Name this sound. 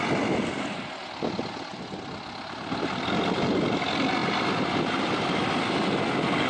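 tractor engine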